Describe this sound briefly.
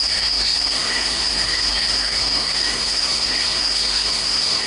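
A night insect chorus of crickets giving a steady, high trill.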